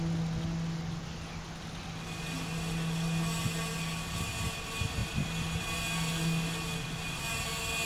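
Experimental ambient sound composition: a steady low drone over a rumbling, noisy haze, joined about two seconds in by a cluster of high held tones.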